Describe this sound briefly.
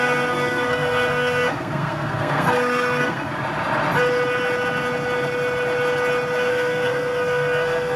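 Milwaukee Road 261 steam locomotive's air horn sounding the grade-crossing signal, long, long, short, long, after the tail of an earlier blast, all on one steady note: the horn is not reaching its full tonal range. Under it runs the steady rumble of the moving train.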